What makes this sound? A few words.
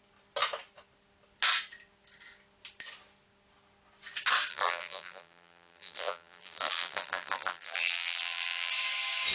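mitre saw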